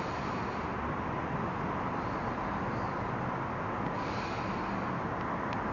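Steady, even hum of distant city traffic heard from high above the streets, with a few faint sharp clicks near the end.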